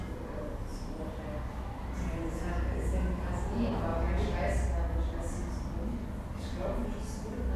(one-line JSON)
{"title": "berlin, friedelstraße: arztpraxis - the city, the country & me: doctor's office", "date": "2011-04-20 11:43:00", "description": "almost empty waiting room of a doctor's office, receptionists talking\nthe city, the country & me: april 20, 2011", "latitude": "52.49", "longitude": "13.43", "altitude": "45", "timezone": "Europe/Berlin"}